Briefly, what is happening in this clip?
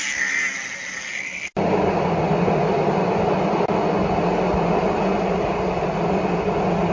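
Stick (SMAW) welding arc: a steady crackling hiss with a low hum underneath.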